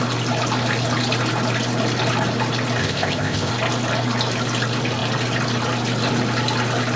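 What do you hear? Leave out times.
Steady rush of running water from a model waterfall, over a steady low hum.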